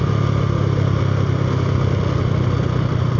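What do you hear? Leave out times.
Honda Revo Absolute's single-cylinder four-stroke engine running through a Tsukigi aftermarket exhaust while the bike is ridden, its note climbing with the throttle.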